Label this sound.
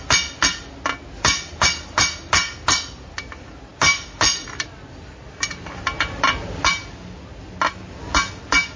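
hammer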